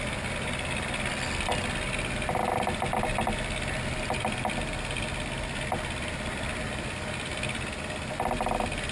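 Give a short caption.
Fishing reel clicking in short rapid bursts, half a dozen times with single ticks between, while a big salmon is played on a bent rod.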